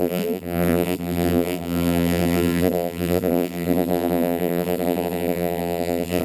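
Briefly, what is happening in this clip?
Yamaha YZ 125 two-stroke motocross engine ridden hard, its pitch rising and falling again and again as the rider revs it out and shifts through the gears.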